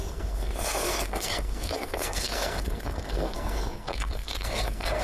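Close-miked mouth sounds of a person biting and chewing spicy pork knuckle skin: a quick run of short clicks and smacks.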